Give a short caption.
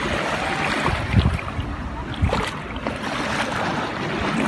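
Small waves washing and lapping on a sandy shoreline, with wind buffeting the microphone.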